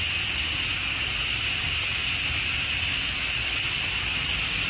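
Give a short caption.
Outdoor wildlife ambience.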